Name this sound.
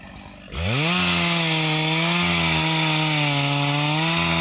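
chainsaw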